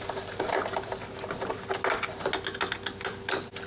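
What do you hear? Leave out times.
Irregular metallic clicks and clinks of hand work on a small metal part: a screwdriver working a metal clip off a plastic speed-controller box, and small drilled-out rivet pieces dropping onto the bandsaw's metal table.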